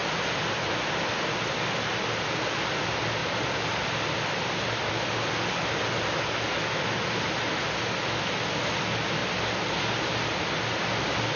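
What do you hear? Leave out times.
Whitewater rapids rushing steadily.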